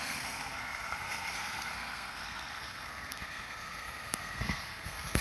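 Steady outdoor hiss beside a wet road, fading over the first two seconds, then a few short knocks near the end from the phone being handled.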